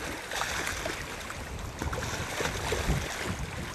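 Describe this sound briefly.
Shallow river water splashing and sloshing around a landed paddlefish held down in it by hand.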